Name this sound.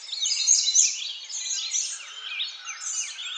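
birds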